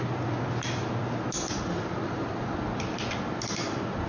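A handful of light clicks and ticks from a metal wire polarization grill being handled and turned in its holder, over a steady low hum.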